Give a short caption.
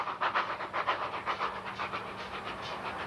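Steam locomotive 3265 working along the line.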